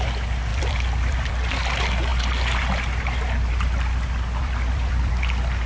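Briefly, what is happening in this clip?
Ocean waves washing against a rocky shore, the hiss swelling and fading several times, over a steady low rumble.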